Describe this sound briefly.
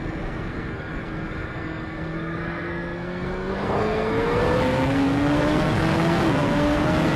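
Engine of a vehicle lapping a race circuit at speed, heard onboard.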